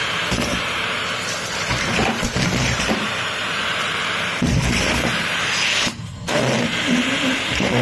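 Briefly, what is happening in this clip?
Numatic Henry cylinder vacuum cleaner running with a steady hiss of suction through its hose, debris rattling and knocking as the nozzle picks it up.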